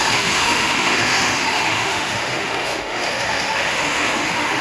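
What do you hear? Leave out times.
Electric model trains running on a model railway layout: a steady whirr of the locomotive motor and rattle of the wheels on the rails, with a faint steady whine.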